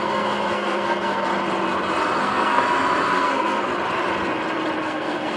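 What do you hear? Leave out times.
Sur-Ron X electric dirt bike under way: a steady motor and drive whine whose pitch drifts slowly up and down with speed, over a constant hiss of tyre and wind noise.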